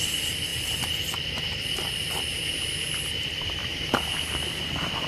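Steady chorus of night insects, crickets or katydids, a constant high-pitched buzz with a shriller trill coming and going above it. A few soft crackles come from the campfire, the sharpest about four seconds in.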